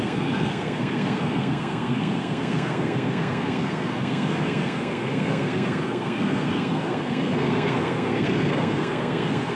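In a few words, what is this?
train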